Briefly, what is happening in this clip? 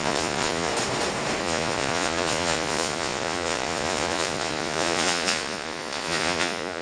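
R32 subway train pulling out of the station.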